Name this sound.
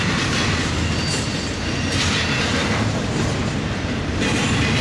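freight train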